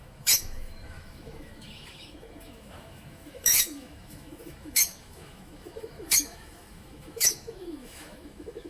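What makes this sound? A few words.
lovebird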